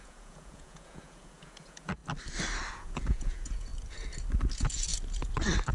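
Irregular knocks, scrapes and rustles of a climber moving on rock, his harness gear clinking, with wind rumbling on the camera microphone. It is quieter for the first two seconds, then the knocks and rustling bursts come thick and fast.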